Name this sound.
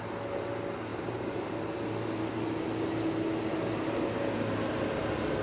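diesel locomotive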